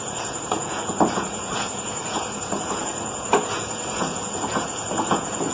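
Wooden spatula stirring and scraping a thick, sticky dal-coconut-jaggery filling around a steel frying pan, with irregular scrapes and light knocks against the pan.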